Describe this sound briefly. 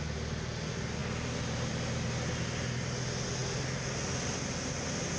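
Aerobatic biplane's piston engine and propeller running, heard from inside the cockpit, with rushing airflow over the canopy.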